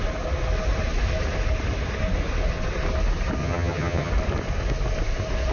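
Steady road noise inside a vehicle moving at highway speed: low tyre rumble and wind hiss, with a faint steady tone running through it.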